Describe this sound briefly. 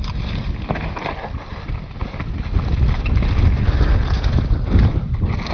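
Wind buffeting the camera microphone over the rumble of mountain bike tyres rolling fast over loose slate and gravel, with frequent knocks and rattles from the bike on the rough ground.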